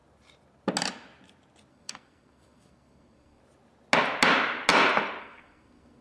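Metal tool parts clacking on a hard bench top as an old ratchet is taken apart: one sharp clack about a second in, a fainter tap about two seconds in, then a loud cluster of three sharp metallic clacks with a short ring about four seconds in.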